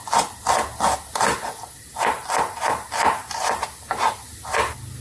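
Kitchen knife slicing shallots on a plastic cutting board: a run of sharp chops, about three a second, with a short pause near two seconds in. The chopping stops shortly before the end.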